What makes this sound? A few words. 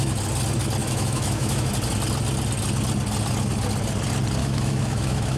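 car engine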